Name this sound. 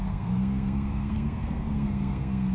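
engine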